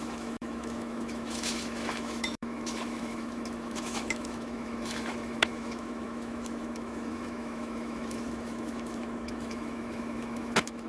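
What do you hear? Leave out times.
Egg-coated sausage slices frying in oil in a non-stick frying pan.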